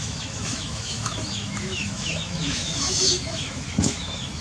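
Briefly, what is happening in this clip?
Chickens in the yard clucking and peeping: many short, high, falling chirps.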